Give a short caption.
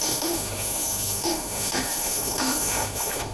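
A steel spoon stirring agar agar (china grass) in a stainless steel saucepan of boiling water, with many clicks and scrapes of the spoon against the pan.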